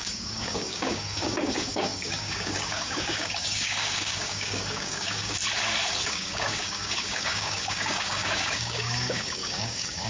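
A metal wok knocks a few times as it is handled, then water is poured from a plastic scoop, trickling and splashing into a plastic bucket.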